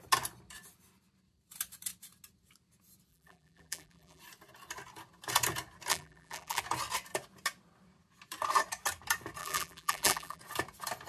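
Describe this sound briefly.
Small metal lantern parts being handled and fitted by hand, clinking and scraping against each other.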